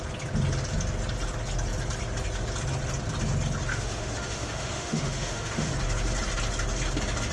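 Water running steadily under hose pressure through a garden-hose connection into an engine block being flushed, with the hose fitting at the heater hose leaking while it is worked on by hand.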